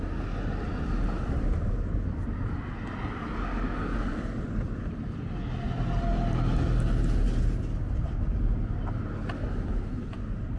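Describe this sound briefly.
Road traffic: cars passing one after another over a steady low rumble.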